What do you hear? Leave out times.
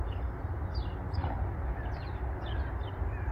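Birds calling: a steady scatter of short high chirps.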